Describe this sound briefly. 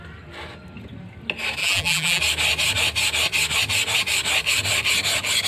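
An A88 steel golok blade is stroked fast back and forth on a Yudistira Pacitan natural whetstone, making a steady gritty rasping grind.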